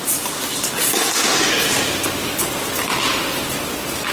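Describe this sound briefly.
Tennis balls being struck by rackets and bouncing on a hard court: a series of sharp pops that echo in a large indoor tennis hall.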